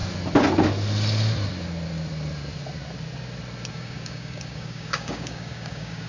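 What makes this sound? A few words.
truck engine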